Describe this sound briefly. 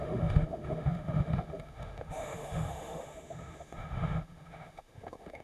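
Scuba diver breathing underwater through a regulator: a hiss on each inhale.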